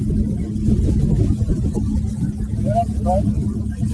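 Motorboat engine running at speed, a steady low rumble and hum, with wind buffeting the phone's microphone.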